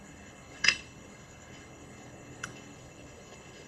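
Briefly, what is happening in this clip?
A fork clicking and clinking against a plate.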